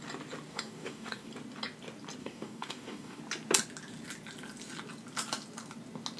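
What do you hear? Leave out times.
Close-up chewing and biting of breaded fried chicken wings.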